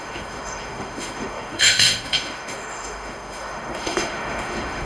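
Cutlery clinking against plates while eating: three sharp clinks in quick succession about two seconds in, and another near four seconds.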